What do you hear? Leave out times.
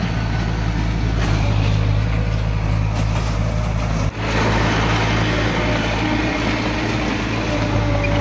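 Heavy-equipment diesel engine running under varying load.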